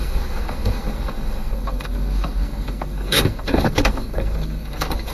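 Low engine and road rumble heard from inside a car's cabin as it creeps over snow, with scattered crackles and clicks of the tyres crunching the snow, the loudest about halfway through. The rumble drops away near the end as the car slows to a stop.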